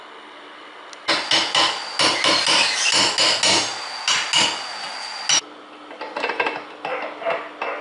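Hammer blows on an old Homelite chainsaw engine, about a dozen sharp metal knocks at roughly four a second starting about a second in, to knock the flywheel loose from the crankshaft. Lighter metal clinks follow as the parts are handled.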